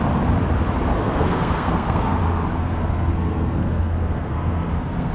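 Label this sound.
road traffic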